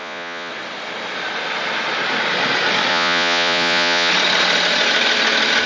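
A car approaching along the road, its tyre and engine noise growing steadily louder over the first few seconds and then holding as it draws up.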